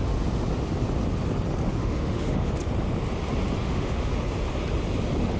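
Wind buffeting the microphone over the steady wash of breaking surf, a constant low rumble. A few faint clicks sound partway through.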